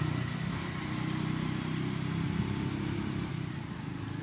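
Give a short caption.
A motor vehicle passing by.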